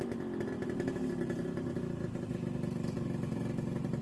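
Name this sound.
motorcycle engine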